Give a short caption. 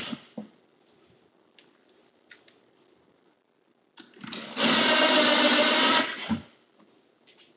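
Ryobi cordless driver driving screws into a metal blind mounting bracket.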